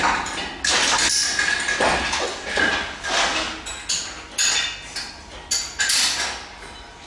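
Metal clanking and clinking as an EZ curl bar and cable attachment are handled and fitted to a cable-pulley station: a run of irregular knocks and clicks, some with short metallic ringing.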